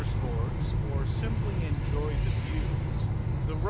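Car driving through traffic, heard from inside the cabin: a steady low rumble of road and engine noise. A voice talks over it, with no words picked out.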